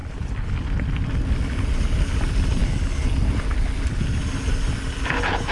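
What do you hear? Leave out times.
Wind rumble on a small action camera's microphone and tyres rolling over dirt as a mountain bike descends singletrack; the noise swells and fades with speed.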